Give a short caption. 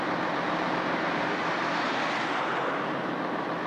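Street traffic passing close by: cars, a lorry and buses driving past, a steady mix of engine and tyre noise.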